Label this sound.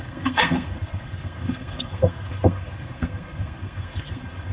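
knife on cutting board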